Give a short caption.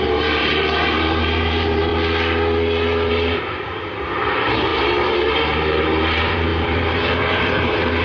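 Piston-engine propeller aircraft running steadily.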